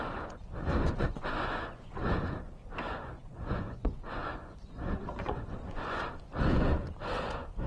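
Person panting close to the microphone, a quick, heavy breath about every half second to a second, with a sharp click a little after three and a half seconds in.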